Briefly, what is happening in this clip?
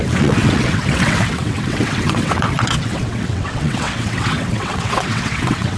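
Wind buffeting the microphone, with scattered clinks and clatter of metal cage feeder baskets being taken out of a plastic tub and set down on the ground.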